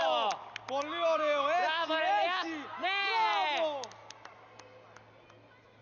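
A voice in the hall shouting three long, loud calls that rise and fall in pitch, with a few sharp claps or knocks between them; the shouting ends about three and a half seconds in.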